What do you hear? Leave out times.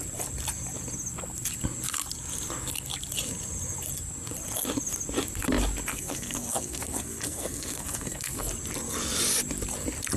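Close-up eating sounds: a person chewing and crunching a mouthful of koi khom salad and raw vegetables, with many sharp mouth clicks scattered throughout.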